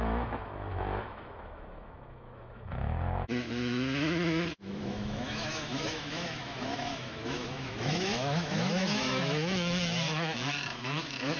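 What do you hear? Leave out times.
Dirt bike engines revving up and down as riders pass, the pitch rising and falling with throttle and gear changes.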